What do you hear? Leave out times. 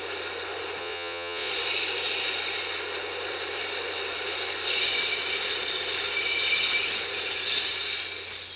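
New York City subway train running into a station over a steady rumble.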